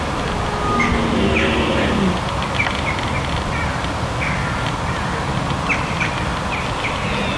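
Birds calling with repeated short, falling chirps, and about a second in a red deer stag gives one low, drawn-out roar that drops in pitch as it ends.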